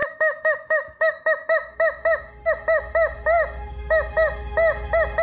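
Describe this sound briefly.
Rubber chicken squeaky toy squeezed over and over in quick succession, each squeak a short honk that rises and falls in pitch, in the rhythm of speech.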